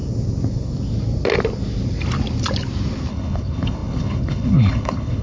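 Clam shells clicking and knocking against each other in a hand as they are picked from a shallow rock pool, with one sharp, loud click about a second in. A man gives a short hum near the end.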